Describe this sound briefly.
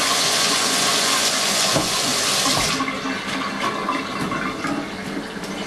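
Crinkling and rustling of a paper package being handled.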